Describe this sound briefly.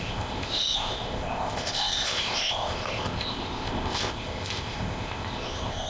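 Hook knife slicing shavings out of the bowl of a spalted birch spoon: short scraping cuts at irregular intervals. Birds chirp in the background throughout.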